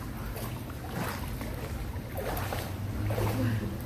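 Pool water lapping and sloshing at the edge close by, over a steady low hum, with faint voices in the background.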